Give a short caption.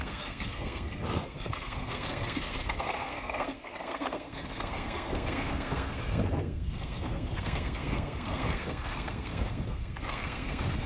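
Downhill mountain bike ridden fast down a dirt trail, heard through an action camera's microphone: steady wind rush and tyre noise on dirt, with the bike rattling and knocking continuously over the bumps.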